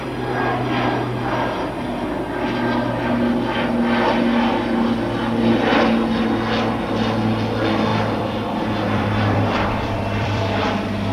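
Aircraft engines running as a plane passes, with a steady low hum; the sound swells slowly, is loudest a little past the middle, then eases off.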